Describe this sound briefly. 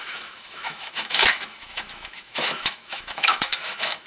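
Irregular clicks, knocks and light scraping as a memory expansion card is slid into an expansion slot of an IBM PS/2 Model 80 and pushed home, with several sharp clicks as it goes in.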